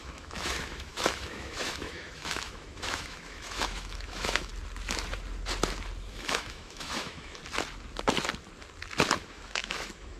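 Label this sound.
footsteps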